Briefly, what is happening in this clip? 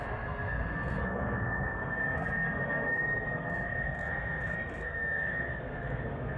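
Ilyushin Il-62 airliner's four rear-mounted turbofan engines on final approach.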